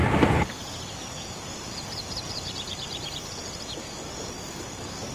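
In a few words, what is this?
train horn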